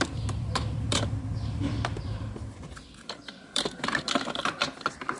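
Small plastic dollhouse pieces clicking and tapping irregularly as a doll is handled and set down among the toy furniture. The clicks come faster and closer together in the last couple of seconds.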